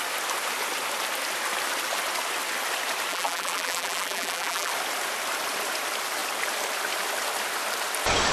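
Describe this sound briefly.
Shallow rocky stream rushing and splashing over boulders in small cascades, a steady water sound.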